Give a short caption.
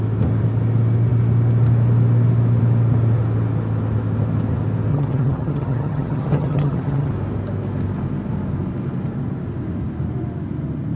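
A car driving, with a steady low engine hum over road and tyre noise.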